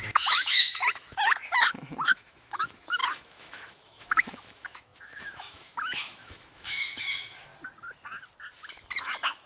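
Parrots squawking and calling: a string of short squawks and whistles that rise and fall in pitch, with harsher, louder squawks about half a second in, about six and a half seconds in and near the end.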